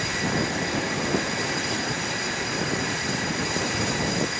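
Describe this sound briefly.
F/A-18 Super Hornet jet engines running on a carrier flight deck.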